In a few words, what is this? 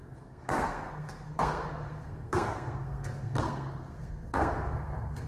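jump landings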